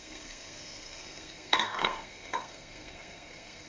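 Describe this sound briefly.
Chopped onion and diced red pepper sizzling steadily in a frying pan.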